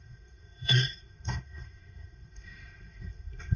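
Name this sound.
spoon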